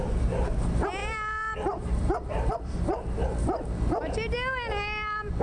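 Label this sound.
dog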